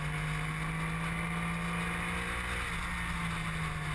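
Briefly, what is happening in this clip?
Sport motorcycle engine held at high revs through a long fast corner, with heavy wind rushing over the microphone.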